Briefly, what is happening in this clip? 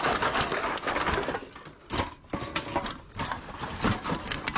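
Empty aluminium drink cans and plastic bottles clattering and crinkling as they are tipped and tossed by hand out of a cardboard box into a woven bulk bag: an irregular, near-continuous run of tinny knocks and crackles with brief pauses.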